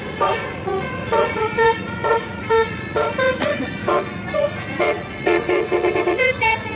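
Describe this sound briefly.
Bus's basuri telolet horn playing a tune: short pitched notes stepping up and down, phrase after phrase.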